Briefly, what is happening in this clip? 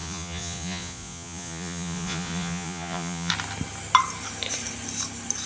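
A small steel bowl clinking and scraping against a plate as its contents are tipped and scraped out.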